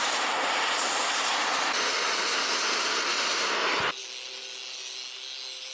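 Oxy-propane cutting torch hissing steadily as it cuts through a steel beam flange. About four seconds in it stops abruptly and an angle grinder runs with a steady whine, grinding the cut steel edge.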